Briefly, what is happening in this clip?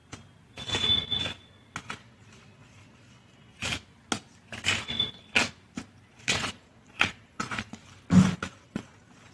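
A spoon stirring chocolate cake batter in a plastic bowl, with irregular scrapes and taps against the bowl's side.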